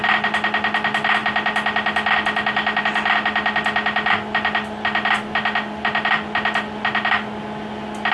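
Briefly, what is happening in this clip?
Acoustic pedestrian signal tickers for blind people on a Siemens MS5 traffic signal controller.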